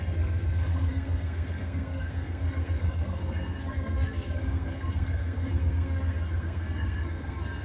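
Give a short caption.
Amtrak GE Genesis P42DC diesel locomotives idling at the platform.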